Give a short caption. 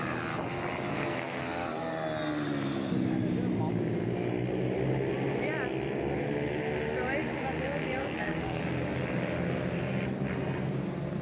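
Several small race motorcycles, one of them a Moriwaki MD250, lapping the circuit: their engines rev up and drop back again and again as they accelerate, shift and brake through the corners, several at once and overlapping.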